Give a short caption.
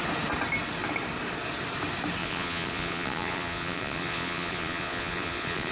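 Steady hissing machine noise from running equipment.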